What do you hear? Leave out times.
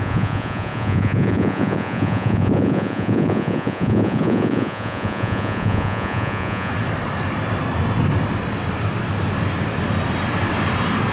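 Boeing 767-300ER on final approach, its twin jet engines growing steadily louder as it comes in low and close.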